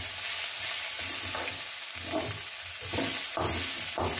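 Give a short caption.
Onion and potato masala sizzling as it fries in a metal kadai, with a wooden spatula scraping and knocking against the pan as it is stirred.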